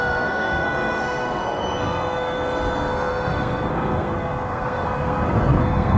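RC model airplane's engine running with a steady high whine as it flies, getting louder near the end.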